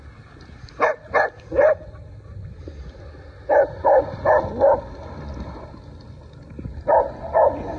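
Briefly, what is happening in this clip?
Water sloshing and lapping around a swimming dog.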